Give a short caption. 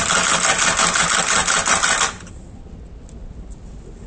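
Small DC motor driving the rowing boat's wooden oar linkage.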